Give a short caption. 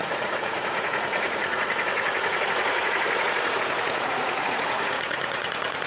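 Vintage tractor engines running as tractors drive past.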